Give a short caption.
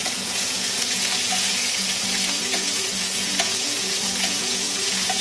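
Chicken breast sizzling steadily in hot oil in a skillet while being basted with a spoon, the spoon clicking against the pan now and then.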